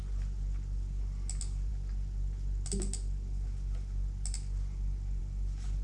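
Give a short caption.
A steady low hum with a dozen or so light, sharp clicks scattered at uneven intervals.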